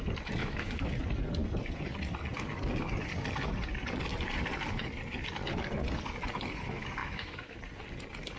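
Steady rumbling wind noise on the microphone, with many sharp clicks and rattles scattered throughout.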